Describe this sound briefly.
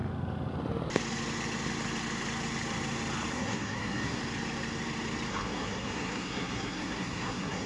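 Komatsu hydraulic excavator's diesel engine running steadily as it works its boom and bucket down from a flatbed truck.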